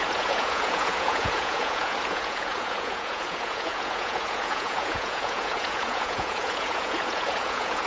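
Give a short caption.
Steady rush of running, splashing water from a pool's deck jets pouring into the pool.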